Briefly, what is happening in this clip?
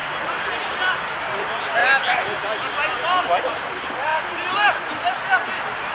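Distant, overlapping shouts and calls of players across an Australian rules football ground, over steady outdoor background noise.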